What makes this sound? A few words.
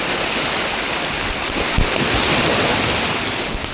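ocean surf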